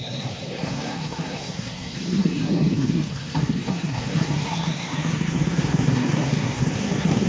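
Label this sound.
motorcycle traffic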